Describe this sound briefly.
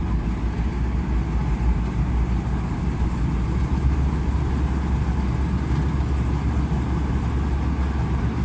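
Diesel engine of a Maxxi NDR 102L crawler combine harvester running steadily as the machine creeps down loading ramps.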